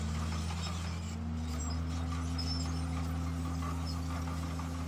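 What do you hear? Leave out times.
Bulldozer's diesel engine running under load, its pitch dipping and recovering as the load changes.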